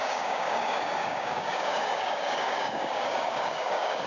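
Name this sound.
freight train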